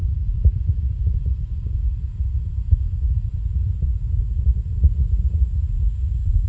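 Distant, low, irregular rumble with crackle from the Space Shuttle's ascent: its two solid rocket boosters and three main engines firing at full thrust.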